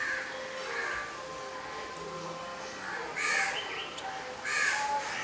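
Crows cawing: a series of harsh caws, a couple of faint ones early on and louder ones repeating in the second half.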